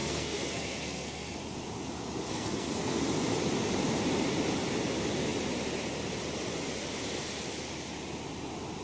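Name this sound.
sea waves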